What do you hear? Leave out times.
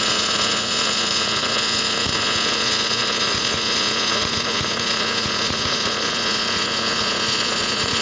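Short-circuit MIG welding arc at the lowest inductance setting, a steady crispy crackling buzz.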